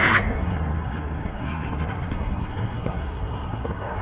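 A horse landing over a cross-country fence, with a short burst of noise as it comes down, then faint hoofbeats as it canters away on grass.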